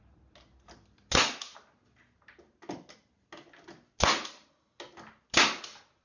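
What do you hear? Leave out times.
Brad nailer firing brads into the wooden joint where a dowel handle meets a shop cart's frame.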